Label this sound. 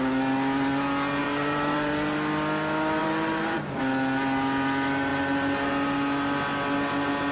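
race car engine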